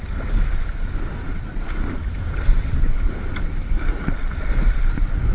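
Rowing shell underway: wind on the microphone over water rushing past the hull, with the oars' swish and clunk swelling in a rhythm about every two seconds, once per stroke.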